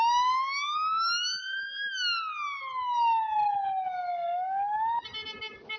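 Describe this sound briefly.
Police car siren wailing.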